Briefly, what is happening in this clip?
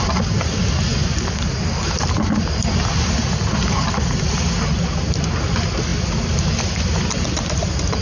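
Outdoor background noise: a steady low rumble and high hiss.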